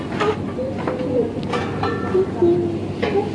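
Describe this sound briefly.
Metal cookware being handled: a large aluminium pot and non-stick pans knocking and clinking against each other several times, with indistinct voices talking behind.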